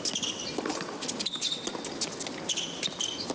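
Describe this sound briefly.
Tennis rally on a hard court: racquets strike the ball back and forth in a run of sharp pops, with short sneaker squeaks on the court surface in between.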